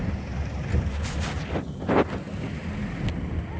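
Steady low rumble of city road traffic with wind buffeting the microphone, and two short scuffing noises about a second and one and a half seconds in.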